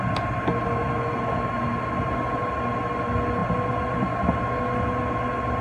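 A button click on a Canine P4 portable fluorescence progesterone analyzer, then a faint steady hum while the analyzer reads the test strip, stopping near the end.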